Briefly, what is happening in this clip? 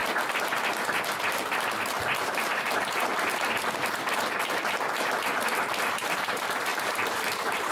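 Audience applauding: sustained, even clapping from a roomful of seated listeners.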